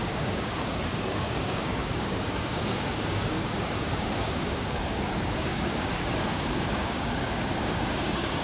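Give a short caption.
Waterfall plunging into a pool: a steady, unbroken rush of falling water.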